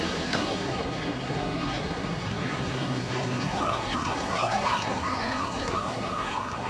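Fire engines driving slowly past, an engine running steadily; about three and a half seconds in, an emergency-vehicle siren starts a fast up-and-down wail, two or three sweeps a second.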